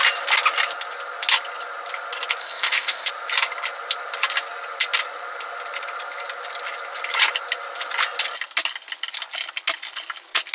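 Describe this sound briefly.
Fast-forwarded workshop sounds.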